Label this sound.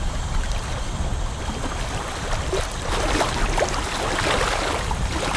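dental suction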